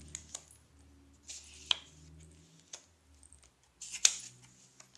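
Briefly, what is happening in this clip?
Paper cards and clippings being handled: picked up, fanned, slid over one another and set down on a stack, with crisp rustles and light taps.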